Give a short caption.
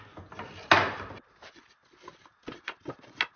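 Pine slats being handled by hand, knocking and clattering against each other and the workbench as they are laid side by side.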